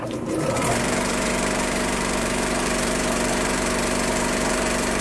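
A film projector running: a click as it starts, then a steady mechanical whir with hiss and a constant hum.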